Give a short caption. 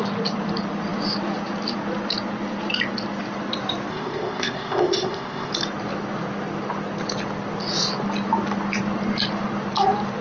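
Fingers squishing and kneading rice mixed with mashed bharta on a banana leaf, with soft chewing and many small scattered clicks over a steady low hum.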